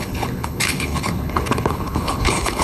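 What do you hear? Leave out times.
White pre-scored paperboard box being folded and pressed together by hand: scattered scraping, rustling and clicks as its tabs are pushed in to lock.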